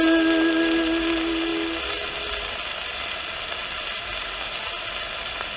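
The final held note of a 78 rpm shellac record fades out about one and a half seconds in. After that only the record's steady surface hiss and crackle is left, slowly dying away before the audio stops abruptly.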